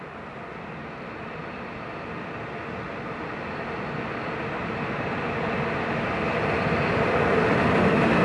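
Czech-built class 181 electric locomotive running light, approaching and passing close by. Its rumble grows steadily louder and is loudest near the end as it goes past.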